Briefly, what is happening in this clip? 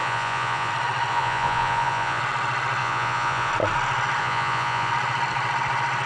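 Small electric motor of a Rollie Pollie rotating-magnet separator running steadily, spinning the magnet under a plastic gold pan.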